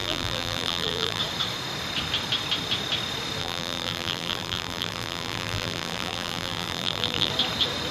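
Night insects chirping: a steady high-pitched trill with short runs of rapid chirps every couple of seconds, over a soft even patter of rain on the tent.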